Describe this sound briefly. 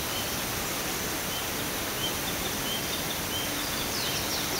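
Forest ambience under a steady, even hiss, with songbirds singing.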